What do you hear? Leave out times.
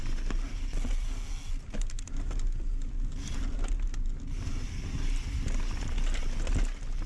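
Enduro mountain bike ridden fast down a dirt forest trail: tyres running over dirt and roots and the bike rattling with scattered clicks, over a steady rush of wind on the camera microphone.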